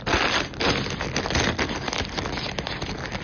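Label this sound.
plastic bag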